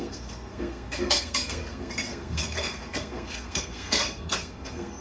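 Light, irregular metallic clicks and ticks, about two a second, from a stainless tri-clover clamp being closed and tightened around a fitting.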